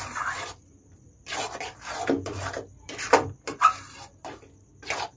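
A metal spatula stirring and scraping a thick cooked semolina mixture around a metal kadai: about seven rasping scrapes, each under a second long, with short pauses between them.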